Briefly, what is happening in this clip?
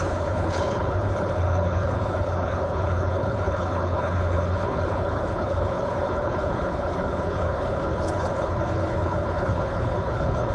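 A fishing boat's engines and machinery running with a steady drone and hum, over rushing noise from the heavy seas.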